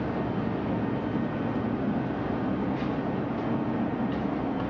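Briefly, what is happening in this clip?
Twin turbofan jet engines of a Kawasaki C-1 military transport on the runway after landing, a steady high-pitched whine over the jet noise.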